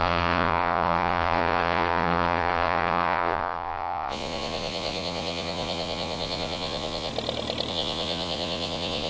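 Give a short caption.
A train passing on the line.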